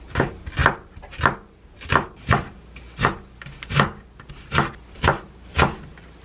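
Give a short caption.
Chef's knife chopping onion and vegetables on a wooden cutting board.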